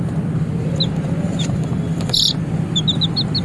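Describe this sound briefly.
Baby chicks peeping.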